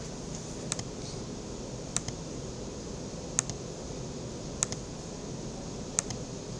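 Computer mouse clicking, six sharp clicks evenly spaced about one every second and a quarter, over a steady low room hum.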